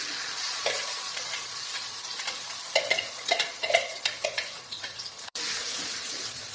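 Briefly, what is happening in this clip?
Ground spice paste of chili, shallot, garlic and candlenut sizzling as it fries in hot oil in an aluminium wok.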